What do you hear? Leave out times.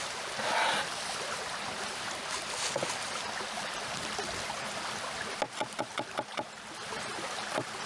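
Large kitchen knife rapidly chopping garlic on a wooden cutting board.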